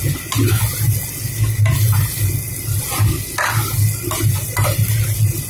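Onions and tomatoes sizzling in hot oil in a metal kadhai as they are stirred and sautéed with a metal spoon, the spoon scraping and clinking against the pan at irregular moments.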